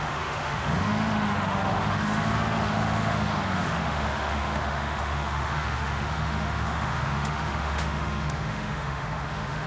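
A car engine running close by. It revs up about half a second in, then settles, its pitch drifting and wavering, with a deep rumble in the middle stretch.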